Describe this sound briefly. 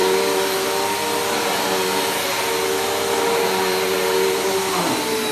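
Bissell Powerforce Helix Turbo upright vacuum running steadily, a motor whine over a dense rush of air and brushroll noise.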